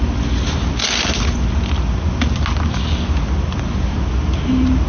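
Gloved hands pressing and packing potting soil around a plant's base in a pot: a short rustle about a second in, the loudest sound, and a sharp click shortly before three seconds in, over a steady low hum.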